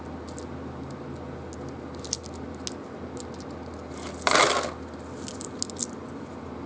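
Small disc-shaped board-game pieces clicking against one another in the hands. About halfway through there is a brief, louder rattle as a handful is tipped into the box's tray, followed by a few more clicks.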